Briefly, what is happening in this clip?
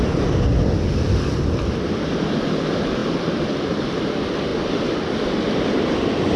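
Surf breaking and washing over a rocky shoreline, with wind buffeting the microphone in a low rumble that comes and goes.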